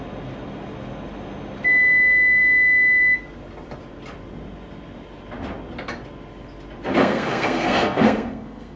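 Electric oven humming, then its timer sounds one long beep of about a second and a half as the baking ends, and the hum drops away. A few clicks follow as the oven door is opened, then a loud scraping rush as the metal baking tray is pulled out over the rack.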